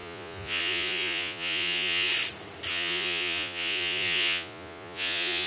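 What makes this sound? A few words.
servo motor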